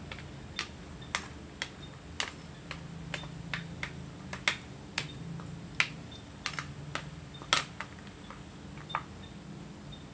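Wooden pestle knocking against a clay mortar as shredded green papaya is pounded and tossed for som tam: a run of sharp, irregular knocks, a couple of them louder, over a low steady hum.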